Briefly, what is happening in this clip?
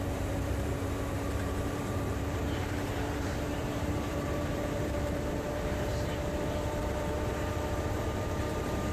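Volvo B7TL bus's D7C six-cylinder diesel and transmission heard from inside the saloon under way.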